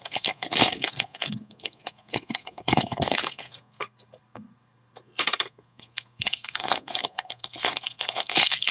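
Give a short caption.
Foil trading-card pack wrappers (2019 Panini Certified football) being torn open and crinkled by hand, in three spells of ripping and rustling with pauses between.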